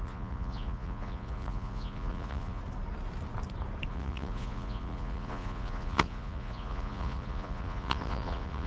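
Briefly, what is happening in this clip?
Outdoor ambience.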